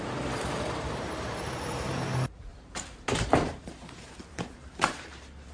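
Steady city traffic noise heard from a bus, cut off suddenly about two seconds in; then a quiet room with a handful of short knocks and clatters as clothes and objects are tossed into a suitcase being packed.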